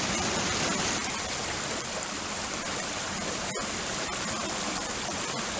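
Steady rush of creek water running over rocks, a little louder in the first second, with a very brief dropout a little under four seconds in.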